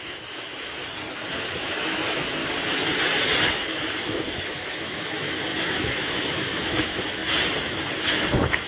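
Typhoon wind and heavy rain, a steady rushing noise that swells and eases, with louder, uneven gusts in the last second or so.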